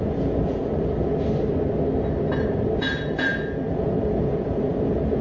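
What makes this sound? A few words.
hammer and anvil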